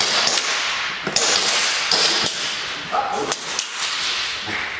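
Airsoft pistols firing: an irregular string of sharp snaps and cracks, echoing in a large bare warehouse hall.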